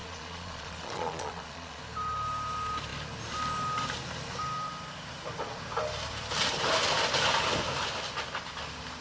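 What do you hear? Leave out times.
Caterpillar excavator's diesel engine running under load as it tears into a wood-frame house, with stretches of crunching, splintering wood and falling debris.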